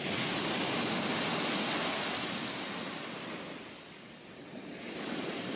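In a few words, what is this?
ocean waves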